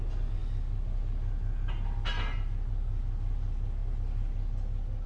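Paddle steamer's engine running with a steady low rumble while the boat comes alongside to tie up. A brief rushing noise sounds about two seconds in.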